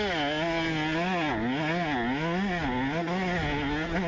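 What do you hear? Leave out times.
KTM 150 SX two-stroke single-cylinder motocross bike engine heard close up from on the bike, its pitch rising and falling again and again as the throttle is worked through sand corners and straights.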